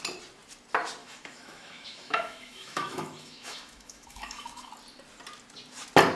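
Several separate clinks and knocks of crockery, with the two loudest strikes close together near the end.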